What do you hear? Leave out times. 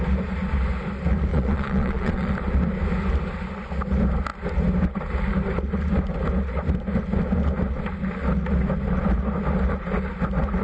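Whitewater rushing past a surfboard-mounted action camera, with wind on the microphone, loud and steady as the board rides a breaking wave.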